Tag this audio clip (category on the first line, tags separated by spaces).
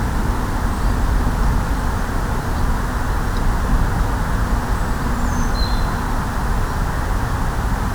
Soundscapes > Nature
alice-holt-forest field-recording meadow natural-soundscape phenological-recording soundscape